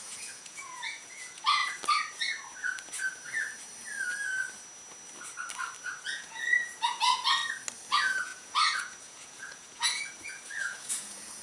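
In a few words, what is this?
puppy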